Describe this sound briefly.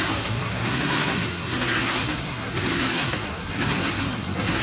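Double-stack intermodal freight cars rolling past at speed.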